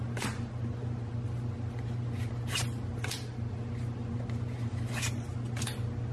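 Pokémon trading cards being flipped through one at a time, each card slid off the front of the stack and tucked behind the rest with a brief papery swish, about five times, over a steady low background hum.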